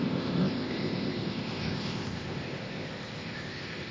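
Passenger train's coaches rolling along the rails below, a steady rumble of wheels on track that fades as the train moves away.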